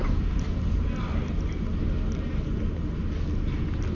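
Outdoor market-square ambience: people's voices and footsteps on paving over a steady low rumble.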